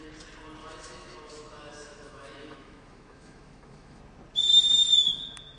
hagen, die unterste Trittstufe - trittstufe 1
warning of dangerous stair conditions when leaving the train
Hauptbahnhof, Deutschland